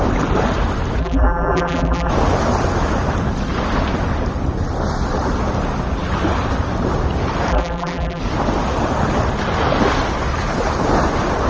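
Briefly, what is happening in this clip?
Steady wind and water noise that swells and fades irregularly, over a constant low rumble.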